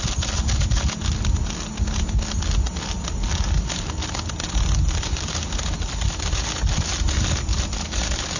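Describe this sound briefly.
A cicada held by a praying mantis, its wings fluttering in a faint, fast crackle of rasping clicks.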